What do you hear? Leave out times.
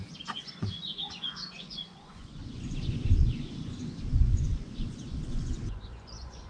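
Songbirds chirping and singing in the background, many short calls.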